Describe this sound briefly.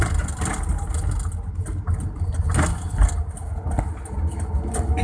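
Cabin noise of a car driving on a wet road.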